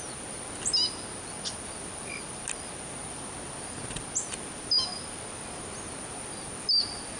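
Short high-pitched bird chirps every couple of seconds, the loudest about a second, four and a half and six and a half seconds in, some as quick runs of falling notes, over a steady thin high whine. A single sharp tick about two and a half seconds in.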